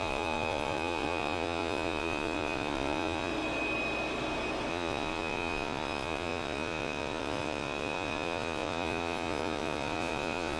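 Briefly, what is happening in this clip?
Coredy L900 robot vacuum cleaner starting a cleaning run.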